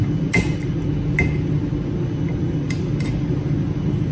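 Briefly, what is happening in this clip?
Sharp metallic clicks from a circlip being fitted with circlip pliers onto a gearbox bearing.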